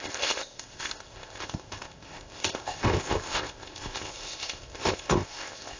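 Dry leaves and bark crackling and rustling right against the microphone, in irregular crisp crackles and scrapes.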